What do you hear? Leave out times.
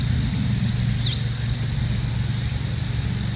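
Steady chorus of insects, a constant high drone, over a low steady hum.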